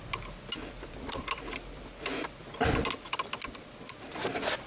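Steel wrenches clicking and tapping against the fuel-line fittings at an engine's fuel rail as the fittings are tightened with a 17 mm spanner: scattered sharp metallic ticks, a few in quick pairs, with a brief rustle about three seconds in.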